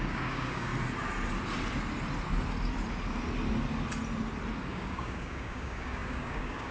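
Road traffic noise, a steady low rumble of passing vehicles.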